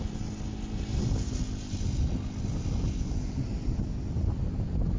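O.S. 95 four-stroke model-aircraft engine of a radio-controlled Cessna 182 idling as it taxis. Wind noise rumbles on the microphone over it and grows louder near the end.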